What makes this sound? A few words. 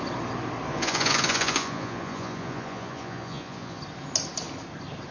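cat claws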